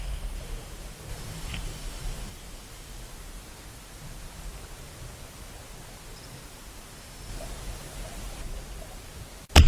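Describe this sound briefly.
Three sharp knocks over a steady rushing noise.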